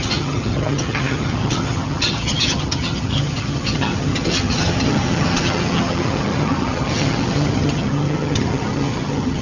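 Large kitchen knife chopping a thick, crisp-fried martabak on a wooden cutting board: irregular sharp knocks as the blade cuts through and strikes the board.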